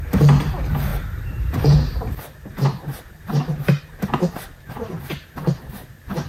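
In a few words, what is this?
breathing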